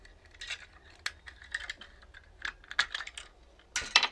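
Small plastic case of an RC tank's radio unit being pried open by hand: a run of light plastic clicks and ticks, with a louder clatter near the end as the halves come apart.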